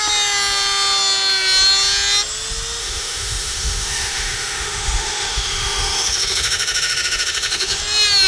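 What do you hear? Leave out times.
Handheld electric power tool cutting a factory mounting tab back for supercharger clearance. Its high whine drops in pitch each time it bites into the work and climbs back when it comes off, several times over, with rough grinding noise during the heavier cuts.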